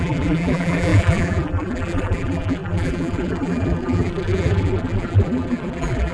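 Steady low rumble and hiss of an idling truck engine. Near the end a reversing beeper starts to sound.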